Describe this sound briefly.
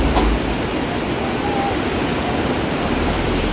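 Muddy floodwater rushing steadily over a boulder-choked, washed-out mountain road.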